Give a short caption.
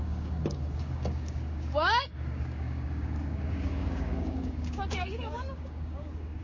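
Steady low drone of a car driving, heard from inside the cabin.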